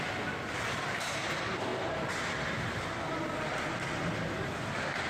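Ice hockey play in an echoing rink: a steady scrape and hiss of skates on the ice, broken by several sharp knocks against the boards, with faint voices.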